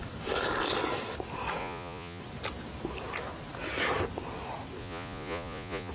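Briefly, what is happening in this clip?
A person eating grilled fish: mouth-close chewing and biting with short crisp clicks, broken by three breathy puffs blown out through the lips.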